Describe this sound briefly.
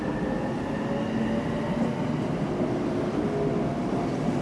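Electric commuter train pulling out of a station, its motor whine rising in pitch as it speeds up.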